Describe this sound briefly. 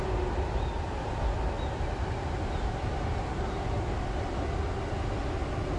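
Steady rumble of a passing train, with a faint steady whine over it.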